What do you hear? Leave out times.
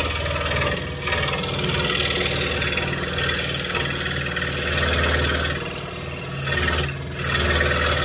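Scroll saw running, its reciprocating blade cutting through a block of wood with a steady low hum and fast, even chatter.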